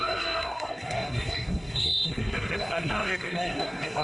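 Crowd of spectators around a kabaddi court, many men's voices talking and calling out over each other.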